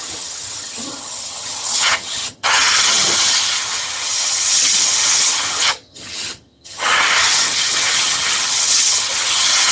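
Airbrush spraying paint with a steady high hiss of air, stopping abruptly for brief moments about two and a half seconds in, for a little under a second past the halfway point, and again near the end as the trigger is released between passes. The airbrush is, by its owner's account, extremely dirty.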